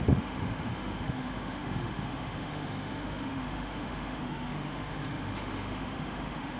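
Class 222 Meridian diesel multiple unit's underfloor engines running with a steady low drone, with a couple of sharp knocks just after the start.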